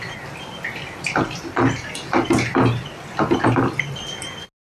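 Thin curry gravy simmering in a steel pan with faint popping, and a cluster of sharp clicks and knocks about halfway through. The sound cuts off suddenly near the end.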